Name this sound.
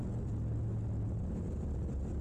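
motorcycle engine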